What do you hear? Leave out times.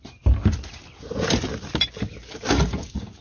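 Hands working on car parts.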